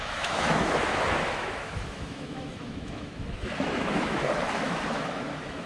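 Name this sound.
waves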